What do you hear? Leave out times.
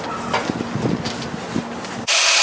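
A few light knocks and rubs from a sheet-metal panel being handled.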